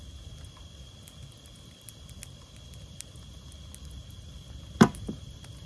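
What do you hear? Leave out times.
Irregular light clicks and clinks of small objects being handled.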